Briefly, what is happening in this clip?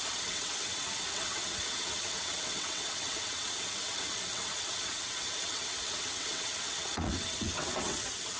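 A steady hiss.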